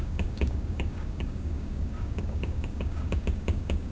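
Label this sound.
stylus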